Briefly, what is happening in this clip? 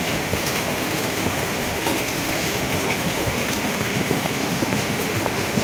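Steady heavy rain falling on a wet concrete courtyard, many individual drops ticking and splashing close by against a constant hiss.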